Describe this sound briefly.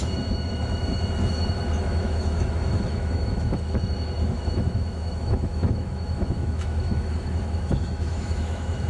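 CSX EMD GP40-2 diesel locomotive running by slowly on its own, with a steady low engine rumble and long, steady high-pitched wheel squeal.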